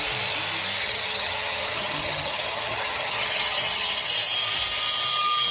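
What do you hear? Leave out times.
Electric angle grinder starting up and running with a steady whine.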